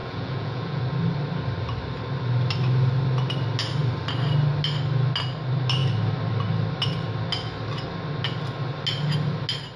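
Metal spoon clinking and scraping against the inside of a cup as thick curry mix is scraped out into a pot. There are about two light clinks a second, starting about two seconds in and stopping near the end, over a steady low hum.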